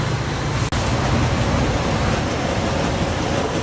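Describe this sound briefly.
Commuter train passing close by.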